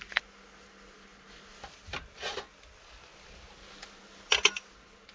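Crinkling and small sharp crackles of an instant-coffee stick packet being torn open by hand, followed by a few brief handling knocks and rustles. A faint steady hum runs underneath.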